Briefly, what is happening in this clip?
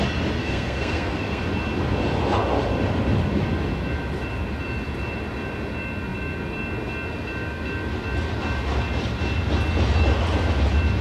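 Freight train of dirt-hauling gondola cars rolling through a grade crossing: a steady low rumble that swells and fades a few times, with a thin steady high tone above it.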